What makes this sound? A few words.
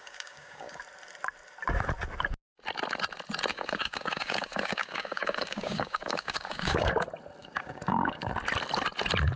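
water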